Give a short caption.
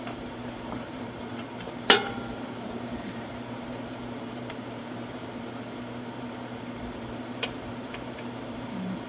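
Hand work on a push mower's engine.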